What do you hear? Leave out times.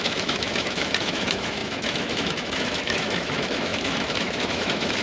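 Hail mixed with rain striking the roof and windows of a camper van, heard from inside: a dense, steady patter of many small hits.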